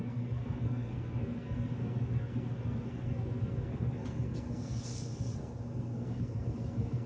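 Trane TUD 80% gas furnace running in heat mode: a steady low hum and rumble from the blower and burners.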